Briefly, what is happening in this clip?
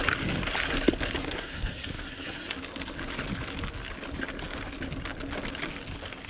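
Kellys Gate 70 mountain bike riding down rocky singletrack: tyres rolling over gravel and loose stones, with frequent clattering knocks and rattles from the bike as it hits rocks.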